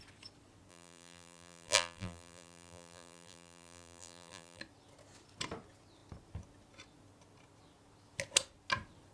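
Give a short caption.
Parts of an old Suffolk Punch lawnmower engine being handled by hand: scattered sharp clicks, clinks and knocks of the metal casing and small components being moved and set down.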